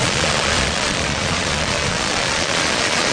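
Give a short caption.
Steady rush of the Stekkjarfoss waterfall and its rapids, with wind buffeting the microphone.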